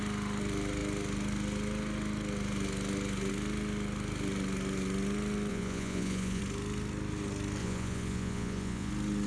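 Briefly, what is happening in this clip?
New Troy-Bilt walk-behind gas lawn mower pull-started.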